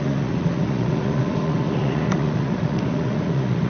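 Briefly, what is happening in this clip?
Steady low mechanical hum with a few faint clicks scattered through it.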